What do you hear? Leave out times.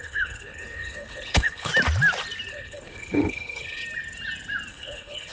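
Savannah nature ambience: a bird calling over and over in short arched chirps over a faint insect background.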